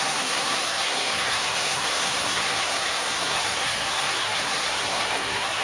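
Outboard motor running steadily under way, its low hum under the loud rush and splash of water churned up in the wake.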